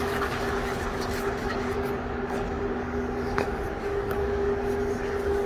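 Steady two-note hum of ice-arena machinery under the hiss of skate blades gliding on the ice, with one sharp click about two-thirds of the way through.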